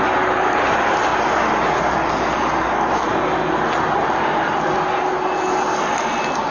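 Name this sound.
truck engine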